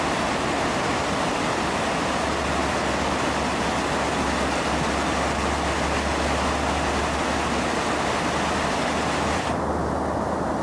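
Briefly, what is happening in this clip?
Mill River in flood: fast floodwater rushing through woodland around tree trunks and debris, a steady loud wash of water noise.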